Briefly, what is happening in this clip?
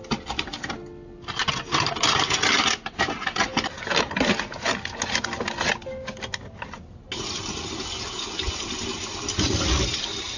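Paper bags rustling and crinkling as they are pushed into a cardboard organizer box.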